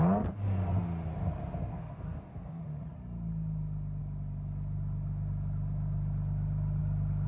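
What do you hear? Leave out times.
Ford Bronco Raptor's twin-turbo V6 exhaust idling, with about five short throttle blips that rise and fall back to idle.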